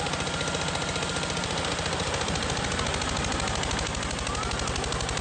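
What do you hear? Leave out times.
Tractor diesel engines under heavy load, pulling hard against each other in a chained tug-of-war, with a loud, rapid, rattling beat from the firing.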